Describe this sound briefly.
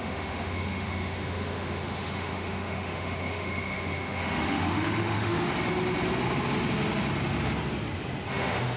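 The ship's twin 540 hp Yuchai marine diesel engines running under way, a steady low drone.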